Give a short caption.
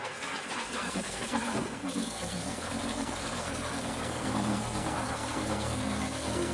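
A light airplane's piston engine being started after the "clear" call, heard inside the cabin.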